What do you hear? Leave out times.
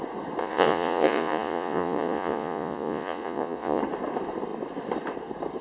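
Fireworks display: shells bursting with sharp bangs.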